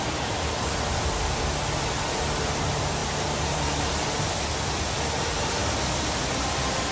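Floodwater rushing steadily from the Three Gorges Dam's open discharge gates, thick jets pouring into the river below.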